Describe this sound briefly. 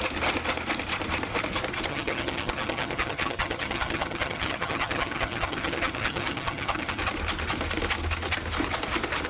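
Wire whisk beating an egg yolk into sugar water in a metal bowl.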